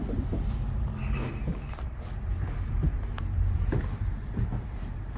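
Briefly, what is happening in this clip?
Steady low rumble with soft scraping.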